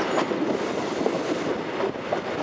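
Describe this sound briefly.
Passenger train running along the line, heard from on board: a steady rail rumble with wheels clattering over joints and pointwork, and a few brief high-pitched bursts scattered through.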